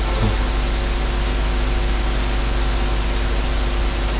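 Steady loud hiss with a low electrical hum and a faint high whine: the recording's own background noise.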